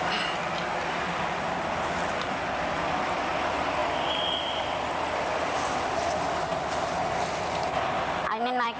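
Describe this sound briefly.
Steady running noise inside a bus cabin.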